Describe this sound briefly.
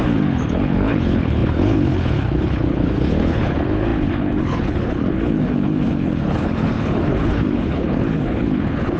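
Husqvarna FC350 motocross bike's four-stroke single-cylinder engine running hard under racing throttle, its pitch repeatedly rising and falling as the rider opens and shuts the throttle.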